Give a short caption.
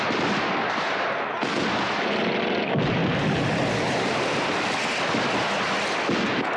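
Sustained automatic gunfire from rifles and machine guns in a firefight, dense and continuous.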